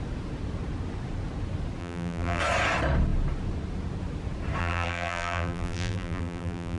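Two sliding scrapes about two seconds apart, the first ending in a sharp knock, with a short faint scrape after the second: a paper trimmer's cutting head slid along its rail, cutting printed labels.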